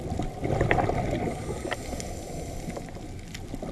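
Underwater sound heard through a submerged camera: a faint, steady, muffled water rumble with scattered light clicks, swelling briefly about a second in.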